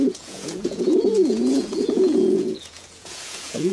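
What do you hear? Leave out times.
Pigeons cooing.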